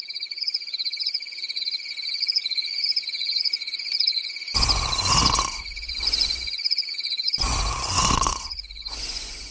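Crickets chirping in a steady, pulsing night chorus. About halfway through, a sleeping man's loud snoring joins in, each long snore lasting a second or two and coming every couple of seconds.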